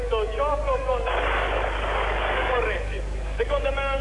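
A sudden burst of crackling noise about a second and a half long, starting about a second in and cutting off sharply, with voices before and after it.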